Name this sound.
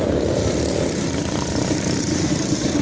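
mini bike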